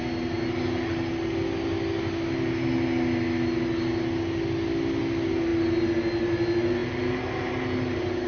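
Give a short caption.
Hoover Supremacy canister vacuum cleaner running steadily while vacuuming, its motor hum shifting slightly in pitch now and then.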